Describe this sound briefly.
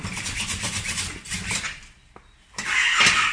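Hand wire brush scraped hard back and forth over painted steel test pieces.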